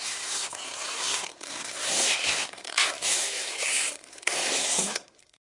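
Protective plastic film being peeled off the glass side panel of an NZXT H5 Flow PC case: a continuous crackling, ripping sound with sharper crackles through it. It cuts off abruptly near the end.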